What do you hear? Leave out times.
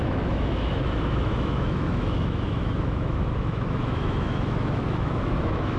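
Steady motorcycle riding noise picked up by a helmet-mounted camera: wind rushing over the microphone, with engine and traffic noise beneath it.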